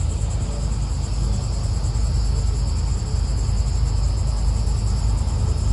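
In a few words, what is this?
train horn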